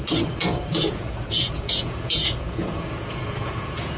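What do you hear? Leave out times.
Metal utensils knocking against a wok while noodles are stirred and tossed.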